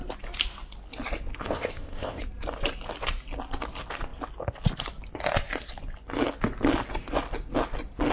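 Close-miked chewing of soft steamed dumplings: wet mouth sounds in a steady rhythm of about two chews a second.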